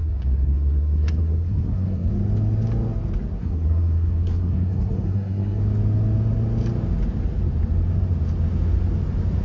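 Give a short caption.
2008 Mazda MX-5 Miata's 2.0-litre four-cylinder engine pulling the car up through the gears on a test drive with the top down.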